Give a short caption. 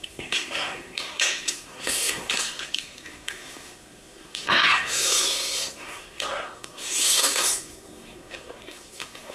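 Metal fork scraping and clinking on a plate while twirling chow mein, with noodles slurped and chewed between.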